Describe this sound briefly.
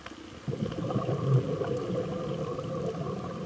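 Scuba diver's exhaled bubbles gurgling out of the regulator.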